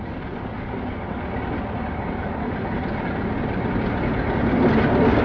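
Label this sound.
diesel locomotive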